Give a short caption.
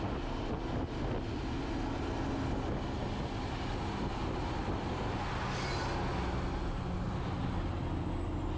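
Kenworth T800 dump truck's Cummins X15 diesel engine pulling along the road, heard from inside the cab with road noise. The engine note shifts in steps several times as the truck works through its gears.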